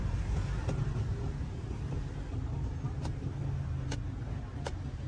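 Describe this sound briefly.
Steady low rumble of street traffic.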